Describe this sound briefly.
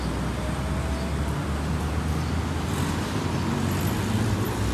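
City road traffic.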